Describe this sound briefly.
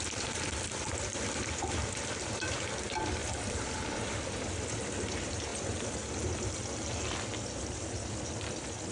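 Dried chiles de árbol frying in hot oil in a skillet.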